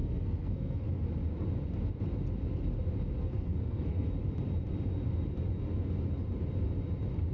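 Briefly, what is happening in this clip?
Airbus A321neo jet engines at takeoff thrust, heard from inside the cabin over the wing as the aircraft leaves the runway and climbs.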